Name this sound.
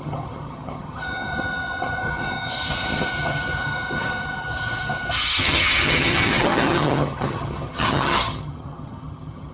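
train door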